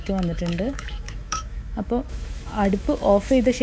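A woman talking, with light clinks of a metal spoon against a bowl as curd is stirred.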